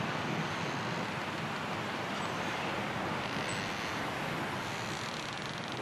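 Strong wind blowing steadily through the trees in a snowstorm, a dense rushing noise with no clear pitch.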